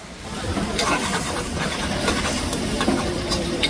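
Glass noodles and pork belly sizzling and bubbling in broth in a shallow metal pan over a gas flame, with many sharp crackles. It grows louder about half a second in.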